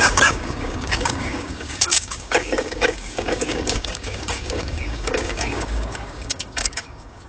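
Socket wrench with an extension tightening the spare wheel's nuts onto the wheel carrier: scattered metallic clicks and clinks of the socket and ratchet on the wheel studs.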